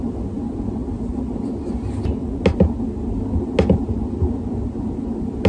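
Laptop keyboard keys tapped a few times, sparse sharp clicks, two of them in quick pairs, over a steady low room hum.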